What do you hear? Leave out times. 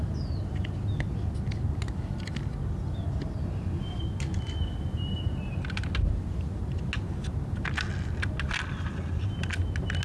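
Small clicks and taps from an orange toy SUV being handled, its doors swung open and clicked shut, coming in short clusters over a steady low hum.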